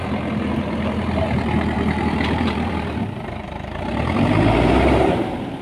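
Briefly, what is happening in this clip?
Manitou backhoe loader's diesel engine running under work.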